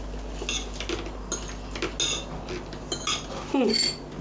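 Metal forks and spoons clinking and scraping on ceramic plates during a meal: a scatter of short clicks. About three and a half seconds in there is a brief downward-sliding sound.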